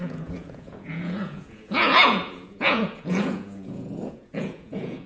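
Seven-and-a-half-week-old rough collie puppies growling and barking as they play-fight: a string of short growls and yaps, the loudest about one and a half seconds in.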